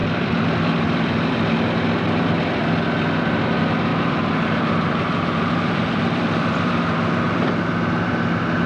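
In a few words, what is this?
tractor engine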